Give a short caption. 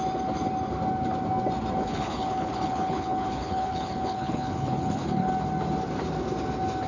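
Passenger train coaches rolling slowly past on departure, a steady rumble with some wheel clatter.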